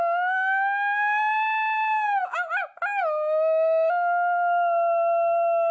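A person imitating a dog's howl: one long, loud held 'ooo' note that rises a little, warbles in the middle, then holds steady slightly lower until it stops.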